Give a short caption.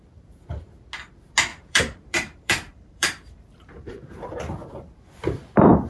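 Flint struck against a steel fire striker: scattered sharp metallic clicks.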